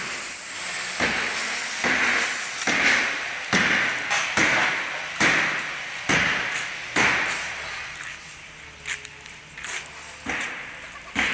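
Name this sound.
rain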